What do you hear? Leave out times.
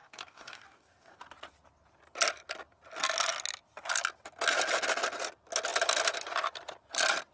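3D-printed plastic puzzle box handled and turned over in the hands.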